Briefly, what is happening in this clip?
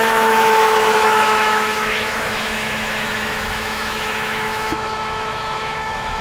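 Radio-controlled speedboat running across a pond.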